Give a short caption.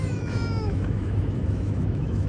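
A hungry kitten meowing.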